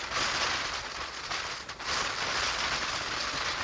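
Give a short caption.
Steady rush of wind and wheel-on-rail noise at the open door of a moving express passenger coach, a loud hiss with a few sharp clicks from the track.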